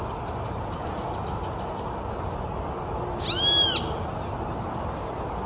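A mockingbird gives one loud, clear call about three and a half seconds in, rising then falling in pitch and lasting just over half a second, over a steady low rumble.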